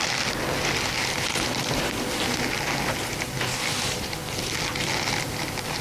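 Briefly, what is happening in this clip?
Oiled hands sliding and kneading over bare calves during a massage: a slick, crackly rubbing of skin on skin that swells with each stroke. Small clicks come through here and there.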